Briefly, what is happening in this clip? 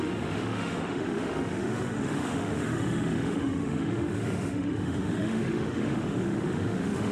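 A pack of BriSCA F1 stock cars' V8 racing engines running hard, a loud continuous drone. The engine pitches keep rising and falling as cars pass and accelerate out of the bends.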